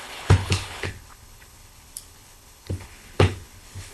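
Irregular soft thumps and knocks on a wooden cat tree as a cat paws and shifts on its platforms: three in the first second, then a few more spread through the rest.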